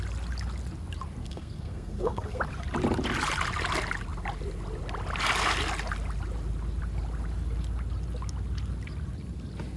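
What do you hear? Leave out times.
Shallow lake water sloshing and splashing around a man's legs as he wades and hauls in a gill net, with water trickling off the net.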